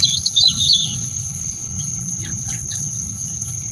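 A steady high-pitched insect drone, typical of crickets in long grass, with a bird twittering in quick chirps during the first second. A low outdoor rumble runs underneath.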